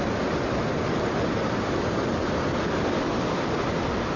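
Steady rushing of a flowing creek's current.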